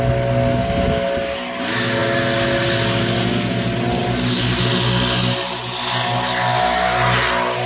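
Stihl BR 800 backpack leaf blower's two-stroke engine running, with a rush of air that swells about one and a half seconds in and eases off near the end.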